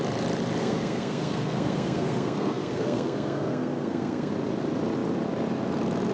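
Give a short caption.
Cruiser motorcycles riding past one after another at low speed, their engines running steadily.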